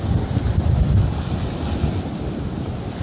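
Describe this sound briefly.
Ocean surf washing on a beach.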